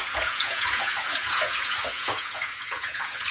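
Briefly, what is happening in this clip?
Handheld shower head spraying water onto a wet cat's fur in a bathtub.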